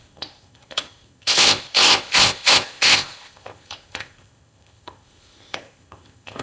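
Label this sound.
impact driver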